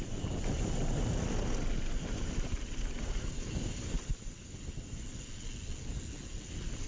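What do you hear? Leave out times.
Wind noise on the microphone and the rumble and rattle of a 27.5-inch full-suspension mountain bike's tyres and frame over a dirt downhill trail at speed.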